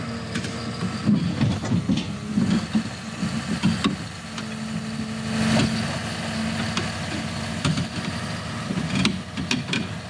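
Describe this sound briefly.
John Deere 750L crawler dozer's diesel engine running as the machine crawls up onto a lowbed trailer, with occasional sharp knocks over the steady hum.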